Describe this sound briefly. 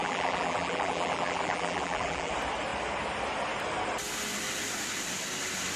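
Floodwater rushing in a torrent, a steady loud rush of noise.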